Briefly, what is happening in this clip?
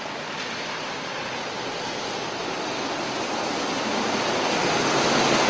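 Floodwater sloshing and rushing around cars as they drive slowly through deep water covering the road.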